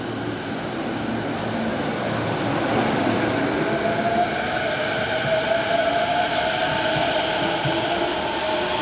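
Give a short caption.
E233-1000 series electric train accelerating away from a station stop. The traction motors and inverter give a whine that rises slowly in pitch as the train gets louder.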